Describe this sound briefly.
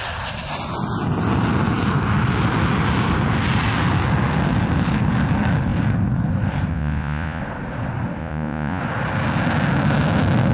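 F-35B Lightning's Pratt & Whitney F135 jet engine in a flying display.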